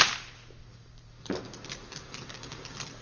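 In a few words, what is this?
firework fountain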